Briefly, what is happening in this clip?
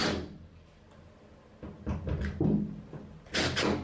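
Cordless Makita impact driver backing screws out of a washing machine's sheet-metal back panel, hammering in about six short bursts with pauses between.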